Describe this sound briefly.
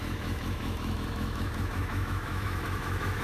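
A 2000 Suzuki Hayabusa's 1300 cc inline-four idling steadily through an aftermarket Radical silencer.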